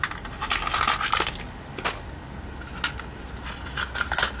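Handling of a small plastic toy cat carrier and its packaging: scattered sharp plastic clicks, a brief crackling rustle about a second in, then single clicks and a few more clicks near the end.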